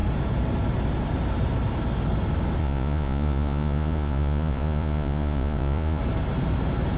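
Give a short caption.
Helicopter engine and rotor noise heard from inside the cabin in flight: a loud, steady drone with a few faint steady whines above it.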